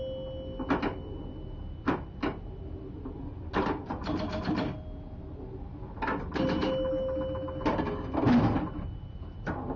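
Electromechanical pinball machine clattering: bursts of quick mechanical clicks from its relays and score reels every second or two, some runs of several strokes in a row, with a bell-like chime tone ringing on after some of them.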